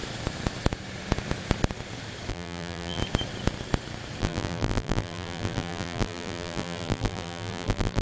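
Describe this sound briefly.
Steady engine and road noise of slow, jammed traffic, broken by many irregular sharp crackles throughout.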